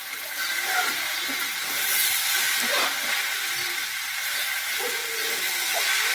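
Chopped greens sizzling in a small two-handled wok over a wood fire as they are stirred, a steady frying hiss. There is a brief knock about two and a half seconds in.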